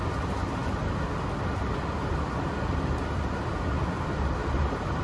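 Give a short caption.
Steady low rumble and hum inside a moving automated airport people-mover train car.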